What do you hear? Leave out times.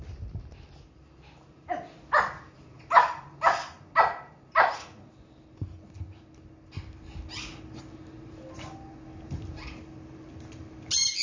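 Small dog, a Pekingese, barking and yipping in repeated short bursts, some of the calls shrill and high-pitched.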